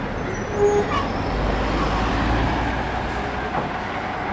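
Engine and road noise heard from a moving vehicle, a steady low rumble with traffic around it. A few short faint tones come about a second in.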